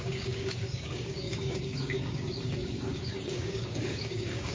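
A small bird chirping over and over, short high chirps about twice a second, over a steady low hum.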